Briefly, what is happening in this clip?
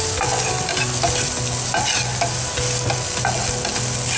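Pre-boiled chicken pieces frying in butter in a frying pan, sizzling steadily, while a wooden spatula stirs them and now and then ticks against the pan.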